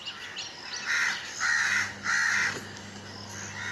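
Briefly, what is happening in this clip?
Crows cawing in runs of several harsh caws in quick succession, with pauses between the runs.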